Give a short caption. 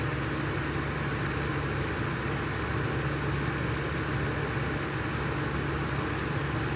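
Lenco 300 mm industrial exhaust fan running steadily: an even rush of air with a constant low motor hum.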